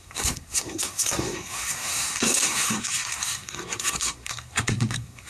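Scissors snipping in a series of quiet, irregular cuts, trimming the edges of a craft page, with light rustling of paper and fabric.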